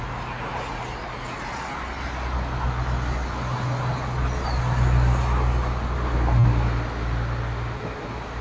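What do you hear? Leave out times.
Road traffic passing on a wide multi-lane boulevard, cars and a city bus among it.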